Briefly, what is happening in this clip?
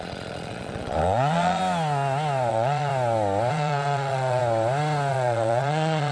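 Husqvarna 450 II two-stroke chainsaw cutting through a log at full throttle, its pitch wavering under the load of the cut.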